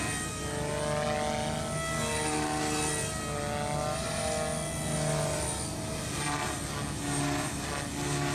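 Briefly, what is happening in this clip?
Align T-Rex 250 electric micro RC helicopter in aerobatic flight: a steady high whine from its electric motor and gears over the whir of the rotor blades, the pitch and loudness swinging up and down as the blades load and unload through the manoeuvres.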